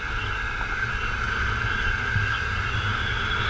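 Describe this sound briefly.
Honda CRF250L's 250 cc single-cylinder four-stroke engine running steadily as the bike rides a gravel road, over a low rumble of wind and road noise.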